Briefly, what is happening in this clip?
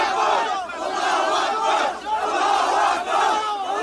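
A crowd of people shouting and yelling over one another, loud and continuous, with no steady chant rhythm.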